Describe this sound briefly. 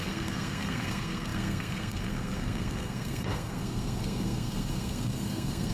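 Food frying on a hot griddle.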